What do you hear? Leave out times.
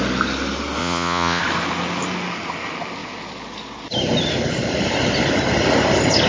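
A vehicle's engine running as it drives through deep flood water.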